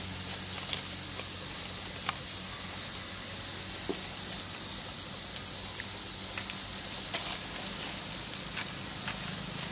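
Steady high hiss of forest background, with scattered faint ticks and crackles of dry leaf litter stirred by the macaques.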